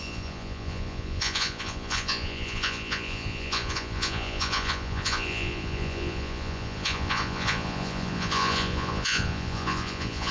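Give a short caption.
Irregular metal clanks, knocks and clinks of a steel sewing-machine stand's frame and rods being handled and fitted.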